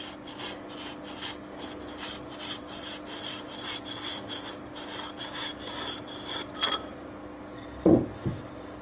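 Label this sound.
screw thread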